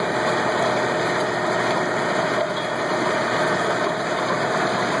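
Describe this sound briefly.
Kubota B1700E compact tractor's diesel engine running steadily under load while the tractor pulls a rear grading blade through dirt.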